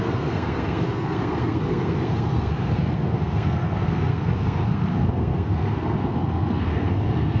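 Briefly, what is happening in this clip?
Jet airliner engines at an airport, a continuous rumble mixed with road traffic.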